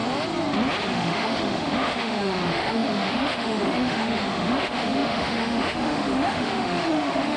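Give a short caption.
A pack of 125cc two-stroke Grand Prix racing motorcycle engines running together, their throttles blipped again and again in many overlapping rising and falling revs.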